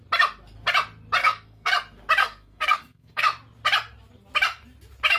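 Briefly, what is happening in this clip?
Green junglefowl calls played as a hunting lure.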